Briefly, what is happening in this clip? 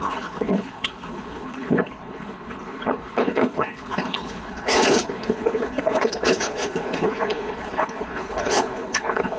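Close-miked eating sounds: sweet potato glass noodles slurped and chewed.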